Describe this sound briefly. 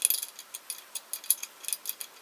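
Steel spanner and nuts clicking and clinking on the flange bolts as a Land Rover Series 3 swivel ball is bolted to the front axle casing.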